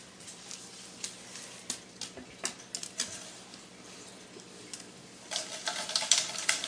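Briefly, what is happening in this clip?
Kitten's paws and claws tapping, scratching and nudging a glass jar with a metal lid on a wooden floor: a string of light clicks and scrapes.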